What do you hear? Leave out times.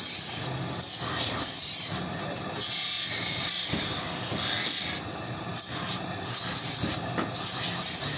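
Belt-driven grinding wheel grinding a steel knife blank cut from an old band saw blade, a steady grinding hiss.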